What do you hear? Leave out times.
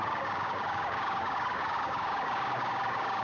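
Banks of aluminium horn loudspeakers blaring a loud, steady siren-like tone.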